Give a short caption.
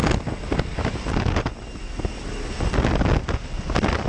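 Engine of a small jump plane and wind rushing through its open door, buffeting the microphone in uneven gusts.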